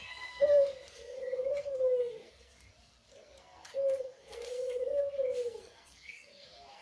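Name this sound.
dove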